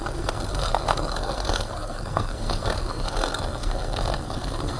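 Inside a moving car: steady low road and engine rumble, with irregular clicking and rattling from the interior.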